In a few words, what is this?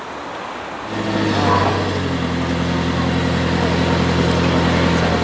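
engine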